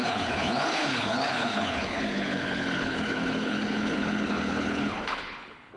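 The 2013 Triumph Tiger 800 XC's inline three-cylinder engine is blipped a few times, its pitch rising and falling quickly, then settles to a steady idle. About five seconds in it is switched off and the sound dies away.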